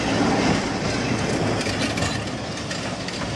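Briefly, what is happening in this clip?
Tatra tram rolling along street rails and passing close by, its wheels rumbling and clacking over the track.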